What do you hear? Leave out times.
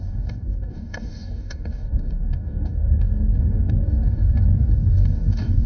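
Low, steady rumble of a car driving slowly, heard from inside the cabin.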